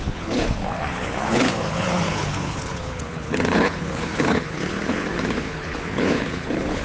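Dirt bike engines, among them a Kawasaki KX65 two-stroke, revving up and down as they ride laps of the track. The pitch rises and falls with the throttle, with rough bursts of noise about one and a half and three and a half seconds in.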